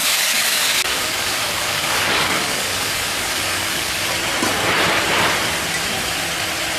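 Chopped onion, tomato and chilli frying in mustard oil in an aluminium kadai sizzle loudly with a splash of water just added, as a spatula stirs them; the sizzle cuts off about half a second in. A quieter steady hiss follows, with a few clinks of steel utensils.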